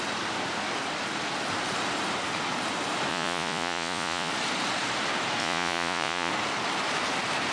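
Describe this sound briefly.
Ocean surf washing steadily against the rocks of a jetty, a continuous even rush of breaking waves.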